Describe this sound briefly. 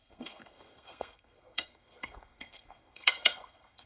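Close-up eating sounds of spicy instant noodles: a few short slurps.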